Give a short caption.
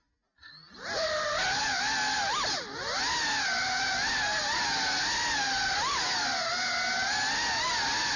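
FPV quadcopter's brushless motors and propellers whining, the pitch wavering up and down with the throttle as it flies.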